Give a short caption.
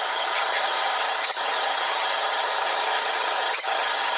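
Pneumatic upholstery staple gun driving staples into a wooden sofa frame.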